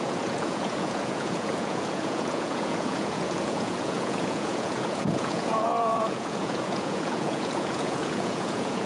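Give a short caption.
Steady rushing of a stream.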